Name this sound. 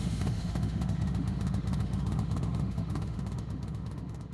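motorcycle engine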